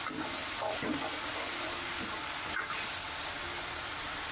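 Spice paste (masala) sizzling steadily as it fries in oil in a metal kadhai, stirred with a metal slotted spoon that scrapes and clinks against the pan a few times, loudest near three seconds in. The masala is being fried down until it is done.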